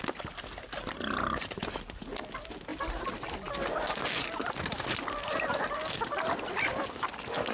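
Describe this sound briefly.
Pigs grunting and crunching on split coconuts, with many sharp cracking clicks as they chew, and chickens clucking around them.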